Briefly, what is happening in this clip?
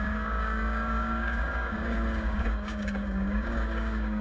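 Group N (N3-class) rally car at speed on a special stage, heard from inside the cabin. The engine runs hard at high revs.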